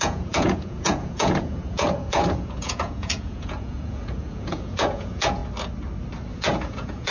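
Metal-on-metal clicks and taps of hand tools and bolts working on a truck's front upper control arm mounts: sharp, irregular clicks, two or three a second, with a pause of about a second and a half in the middle.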